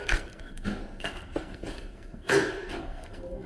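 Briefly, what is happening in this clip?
Spring-powered Nerf foam-dart blasters firing: a string of sharp snaps.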